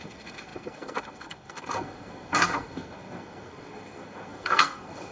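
Small clicks and handling noises of hand work on a rear shock absorber's mounting bolts, with two louder, short scraping sounds, one about two and a half seconds in and one near the end.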